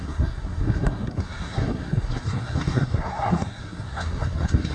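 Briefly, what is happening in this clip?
Wind buffeting the camera's microphone, a loud low rumble that rises and falls in gusts, over choppy sea water.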